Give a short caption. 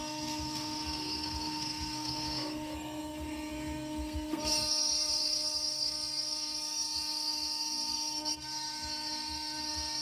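2.2 kW, 24,000 rpm CNC router spindle milling a pocket in 20 mm aluminium plate with a small end mill: a steady high whine of spindle and cutter.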